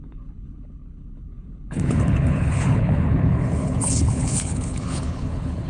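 Approaching diesel freight train: a faint low rumble that jumps abruptly much louder about one and a half seconds in, then a steady loud rumble with hiss.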